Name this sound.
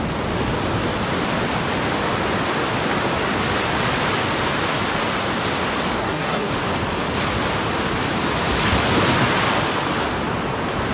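ocean waves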